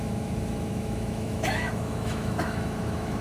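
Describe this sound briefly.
Keihan Ishiyama Sakamoto Line tram standing at a platform, its onboard equipment giving a steady low hum and rumble with a few steady tones.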